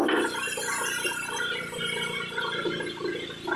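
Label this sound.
boat engine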